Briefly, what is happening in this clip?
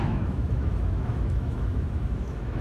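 Steady low engine rumble from a car ferry and the motorbikes moving off its ramp.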